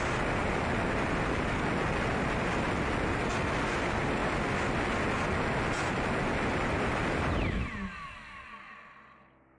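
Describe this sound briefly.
Electric router running at full speed, its spinning bit cutting a round hole in an aluminium panel: a loud, steady machining noise.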